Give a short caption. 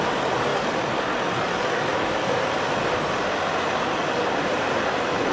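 Nissan Navara pickup crawling up a steep ramp in four-wheel drive: a steady, even rushing vehicle noise with no revving or sudden changes.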